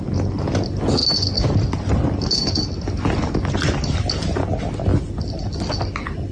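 A long-haired dachshund shifting and turning on a leather sofa: its paws scrabble and tap on the cushion and brush a pile of clothes as it circles and lies down. The scuffs and taps are irregular, with a few brief high squeaks.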